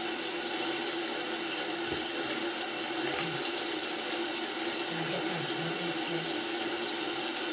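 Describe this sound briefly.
Bathroom sink tap running steadily into the basin.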